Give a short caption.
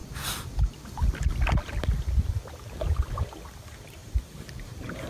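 Wind buffeting the microphone and water around an inflatable kayak out on the water.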